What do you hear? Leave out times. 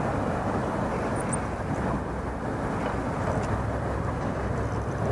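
A steady low roar of outdoor background noise with a deep hum underneath, unchanged throughout.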